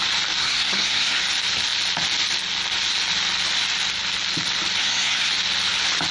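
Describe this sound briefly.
Chopped tomato, onions and curry leaves sizzling in hot oil in a frying pan while being stirred with a wooden spatula: a steady sizzle with scattered small clicks.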